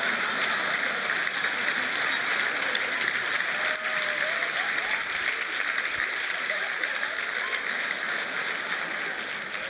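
Live audience applauding: a long, steady burst of clapping that eases off slightly toward the end.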